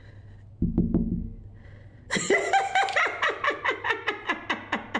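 A dull low thump about a second in, then a person laughing hard: a long run of quick 'ha' pulses, each falling in pitch, for about three seconds.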